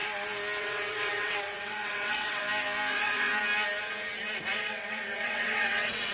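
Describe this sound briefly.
Handheld grinder with a cut-off wheel cutting through steel, a harsh grinding noise with a whine that wavers in pitch as the wheel loads in the cut.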